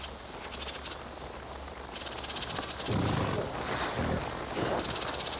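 Insects chirring outdoors in a steady, evenly pulsing high buzz. A short low thump comes about two and a half seconds in, with softer knocks after it.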